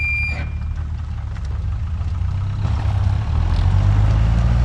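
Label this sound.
4x4 engine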